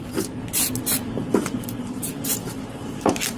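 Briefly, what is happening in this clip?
A power tool fitted with a felt polishing wheel runs steadily, its pitch dipping slightly as it is pressed onto the work.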